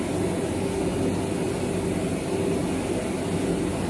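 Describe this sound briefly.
Compact combined rice milling machine running, milling rice: a steady machine hum and rumble.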